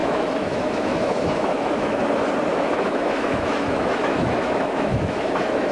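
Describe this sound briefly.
Diesel-hauled train under way, heard from on board: a steady running rumble of the rolling cars and wheels on the rails.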